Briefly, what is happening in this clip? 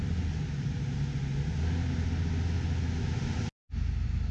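Diesel engines of farm machinery.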